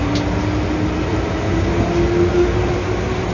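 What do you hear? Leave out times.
MTR M-Train metro car: rapid door-closing beeps over a hiss, ending in a sharp knock as the doors shut. After a steady hum, the traction motors' whine rises steadily in pitch as the train pulls away.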